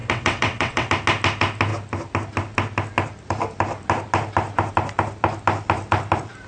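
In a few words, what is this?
oil pastel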